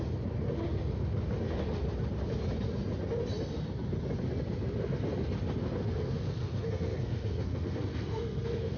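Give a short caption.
Freight cars (tank cars, a flatcar and covered hoppers) rolling past at close range: a steady rumble of steel wheels on rail, with clickety-clack and scattered sharp clicks from the wheels.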